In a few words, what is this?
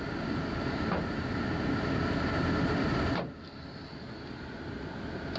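vehicle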